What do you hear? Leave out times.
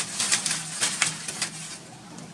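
Dry banana leaves crackling and rustling as a young monkey climbs and scrambles through the plant.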